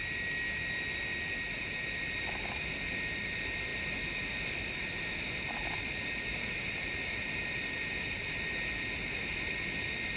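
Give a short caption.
F-35B jet engine running in short-takeoff/vertical-landing mode with the lift fan engaged, giving a loud, steady high whine.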